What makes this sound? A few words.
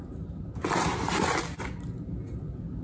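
plastic bag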